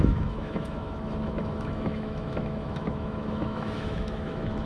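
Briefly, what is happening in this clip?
A steady boat hum with several even tones, and a few sharp knocks and clicks from the kayak.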